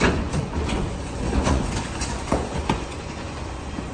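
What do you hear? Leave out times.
Rear-loading garbage truck running, its engine holding a steady low hum, while trash bags are thrown into the hopper and the packer compacts them, giving repeated thumps and clunks throughout.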